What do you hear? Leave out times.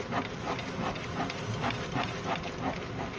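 Honey bees buzzing around an opened hive box.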